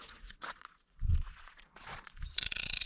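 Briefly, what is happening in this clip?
Fishing reel ratcheting.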